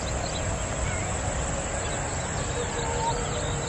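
Outdoor ambience: a steady low rumble of wind on the microphone, with faint scattered bird chirps and short whistles.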